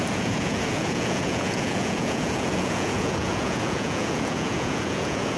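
Steady rush of a mountain creek flowing over rocks, an even noise with no distinct events.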